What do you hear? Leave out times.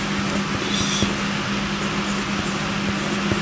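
Bic Matic Grip 0.7 mm mechanical pencil writing on lined paper.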